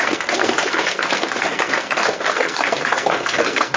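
A small crowd clapping and applauding, dense and fast, with a few voices mixed in.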